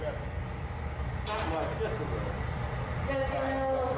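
Steady low rumble of a glassblowing hot shop's gas-fired furnaces and glory holes with their ventilation, under brief fragments of speech.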